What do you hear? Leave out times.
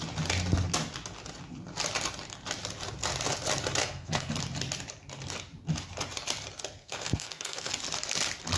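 Sheet of parchment paper crinkling and rustling in irregular fits and starts as hands fold and crease it around an upturned glass to shape a muffin liner, with a few short pauses.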